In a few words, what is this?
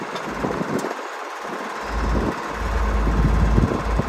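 wind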